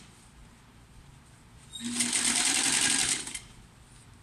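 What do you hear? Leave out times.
Electric sewing machine stitching two layers of fabric together in three runs.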